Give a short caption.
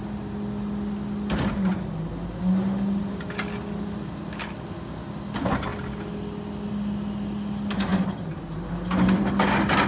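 Garbage truck's engine held at a steady speed, dropping and climbing back up a few times. Loud clattering and banging bursts from the collection equipment come several times.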